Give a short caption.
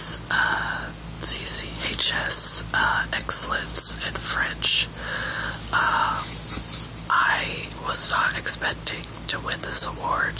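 A woman whispering continuously, breathy speech with no voiced tone, over a faint steady low hum.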